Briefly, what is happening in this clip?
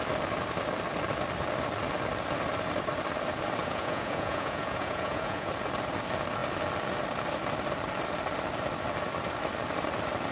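Heavy rain falling, a steady hiss.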